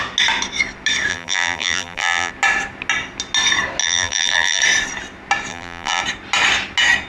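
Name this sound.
spoon and strainer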